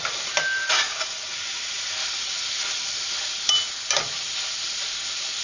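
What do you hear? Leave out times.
Ackee and saltfish with sweet peppers sizzling in a metal pot on the stove, a steady frying hiss.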